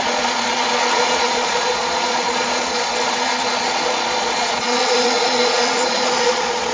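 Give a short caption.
Edge belt sander running steadily with a constant motor hum, while a wooden barn-beam corbel is pressed against the moving abrasive belt and sanded.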